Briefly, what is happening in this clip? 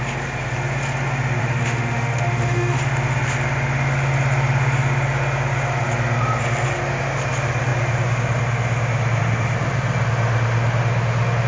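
An engine idling steadily, a low even hum with a faint hiss over it.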